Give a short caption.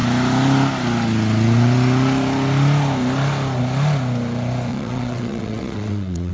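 Daihatsu Feroza's four-cylinder engine revving hard under load as the 4x4 climbs a steep dirt slope.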